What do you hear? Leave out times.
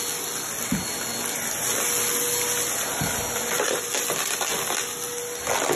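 Upright vacuum cleaner running steadily on carpet with a constant motor whine, sucking up scattered hard crumbs and debris that clatter and rattle up through the nozzle in sharp bursts.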